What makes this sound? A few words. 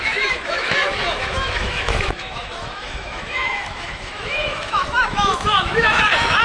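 crowd voices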